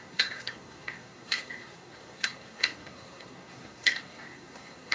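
Irregular sharp clicks of an Allen wrench being turned and repositioned in the screw at the base of an AK pistol grip as it is tightened, about ten in all.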